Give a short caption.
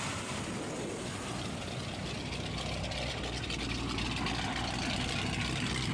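1953 Mercury flathead V8 with a 3/4-race camshaft and decked heads, running.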